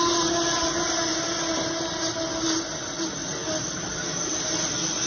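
Battery-powered LEGO train rolling past on plastic track: a steady whirring hiss with a humming tone from its electric motor, and a few faint clicks of wheels over the track joints.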